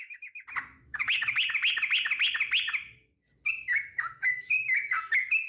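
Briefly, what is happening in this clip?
Yellow-vented bulbul (trucukan) singing a long run of rapid, bubbling, chattering notes, broken by a few short silences.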